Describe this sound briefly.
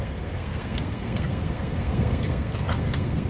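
Steady heavy rain during a thunderstorm, with scattered sharp ticks of drops striking nearby surfaces over a low rumble.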